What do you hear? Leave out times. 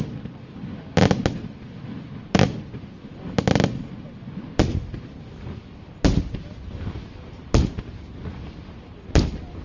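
Aerial firework shells bursting.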